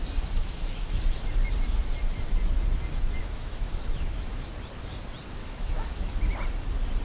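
Wind buffeting the microphone in uneven gusts, with birds chirping and calling in short notes, one more prominent call near the end.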